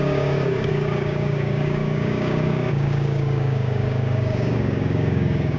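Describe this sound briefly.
Polaris RZR side-by-side's engine running while riding off-road. The engine note shifts up and down several times with the throttle.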